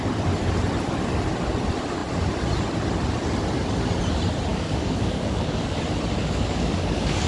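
Heavy rain pouring steadily, with a low rumble of wind on the microphone.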